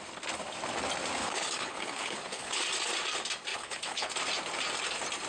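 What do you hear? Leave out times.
Royal Oak lump charcoal poured from its paper sack into a metal chimney starter: a dense clatter of lumps tumbling against the metal and each other.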